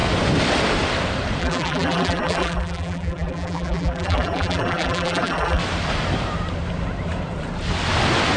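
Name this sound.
waves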